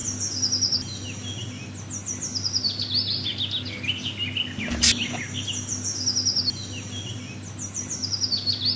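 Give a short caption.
Birdsong ambience.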